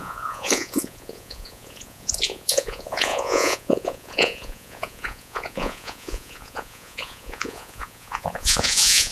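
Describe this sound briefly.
A person eating pork belly adobo and rice by hand: wet chewing, biting and mouth smacks in quick, uneven clicks.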